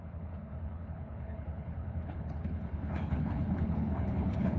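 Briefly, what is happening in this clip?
EMD SD38-2 diesel locomotive, with a 16-cylinder roots-blown EMD 645 engine, approaching at the head of a loaded coal train, its low engine drone growing steadily louder.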